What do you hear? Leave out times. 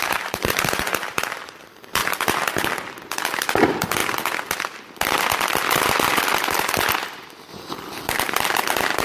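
Ground fountain fireworks spraying sparks.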